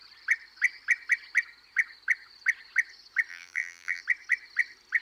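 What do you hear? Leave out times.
European bee-eaters calling.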